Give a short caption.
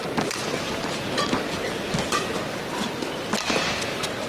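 Badminton rally.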